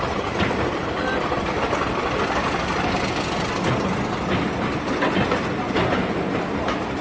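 Railway passenger coaches rolling past at moderate speed, their wheels clicking over rail joints about once a second.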